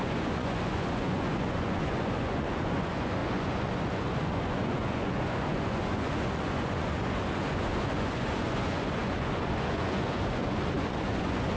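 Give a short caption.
Whitewater rapids rushing, heard up close from aboard a raft running them: a loud, steady wash of churning water with no let-up.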